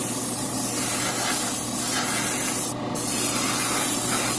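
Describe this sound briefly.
Small spray gun hissing steadily as it sprays water-based primer onto a plastic model car body.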